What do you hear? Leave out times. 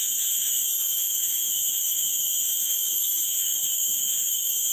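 A chorus of cicadas droning in a steady, unbroken high-pitched whine.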